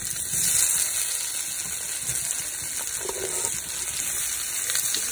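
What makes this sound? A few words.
frying potatoes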